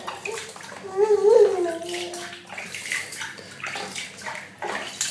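Shallow water splashing and sloshing in a plastic baby bath as a baby slaps at it and swishes floating plastic ring toys through it. A short high-pitched voice sounds about one and a half seconds in and is the loudest moment.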